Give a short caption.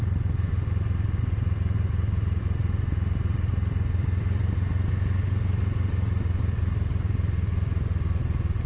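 Honda Rebel 500's parallel-twin engine running at low, steady revs on a slow downhill ride, over a constant hiss of wind and road noise.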